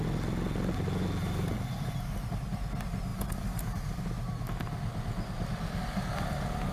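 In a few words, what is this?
motorcycle engine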